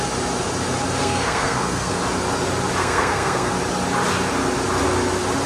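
Gondola lift terminal machinery running: a steady mechanical drone and low hum as the cabins are carried along the station's overhead rail and conveyor, with a couple of brief swells of rattling noise.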